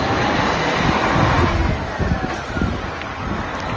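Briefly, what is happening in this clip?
Highway coach driving away along a street, its diesel engine and tyres rumbling.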